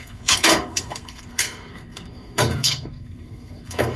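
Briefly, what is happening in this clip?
Irregular sharp clicks and snaps, about half a dozen.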